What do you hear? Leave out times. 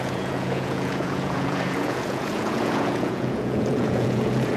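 Outboard-powered boats running fast through choppy water, a steady engine drone over rushing spray, with some wind on the microphone.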